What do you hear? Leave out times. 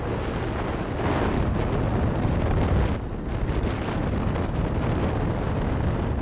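Wind rushing over the microphone of a moving vehicle, over the steady running noise of the vehicle on the road.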